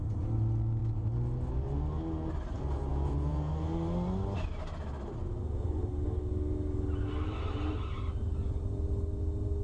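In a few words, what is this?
rotary engine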